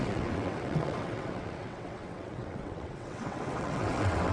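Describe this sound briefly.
Sea waves surging against a rocky shore.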